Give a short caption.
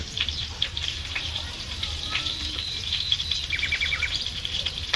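Small birds chirping and trilling now and then over a steady outdoor hiss.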